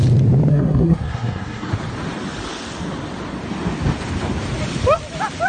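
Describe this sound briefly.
Sea waves breaking and surging over black rocks, with wind buffeting the microphone.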